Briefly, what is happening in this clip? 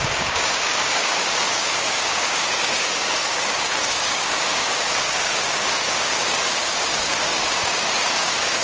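Heavy monsoon rain pouring down steadily on a tropical beach and palms, a dense even hiss.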